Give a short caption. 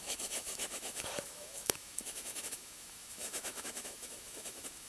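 Light blue felt-tip marker rubbing and scratching across paper as an area is coloured in, in faint strokes that come and go, with a few light taps.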